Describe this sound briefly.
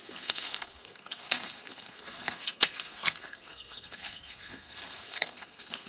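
Drawknife shaving bark and wood off a round log.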